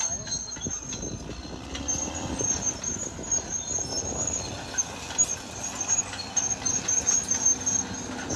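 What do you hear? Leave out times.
Caterpillar D6R XL bulldozer's diesel engine running steadily under load, with its steel tracks squealing in bursts.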